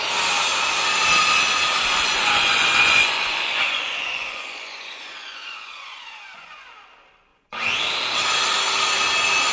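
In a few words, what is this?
power tool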